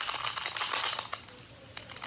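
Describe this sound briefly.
Plastic twisty puzzle cube being turned fast by hand.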